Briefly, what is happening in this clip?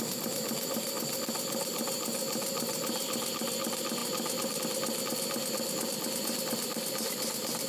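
Model entablature steam engine running steadily at speed, its rapid, even exhaust beats and mechanical clatter going on without a break over a steady hiss.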